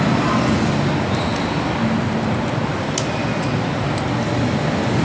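Steady low background noise, with one sharp click about two and a half seconds in and a few faint ticks as the parts of a large Optimus Prime action figure are handled.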